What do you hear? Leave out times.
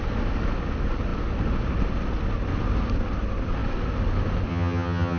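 Motorcycle on the move at steady speed: continuous wind rush on the microphone over engine and road noise.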